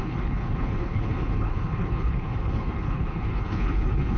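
Cabin noise of a Boeing 747-400 taxiing after landing: a steady low rumble from its four GE CF6-80C2 engines at idle and the airframe rolling on the taxiway, with a faint steady whine above it.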